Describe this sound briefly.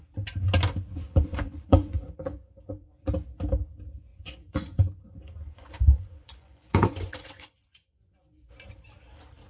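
Tools and plumbing parts being handled under a sink: irregular metallic clinks, knocks and rattles over low handling thumps.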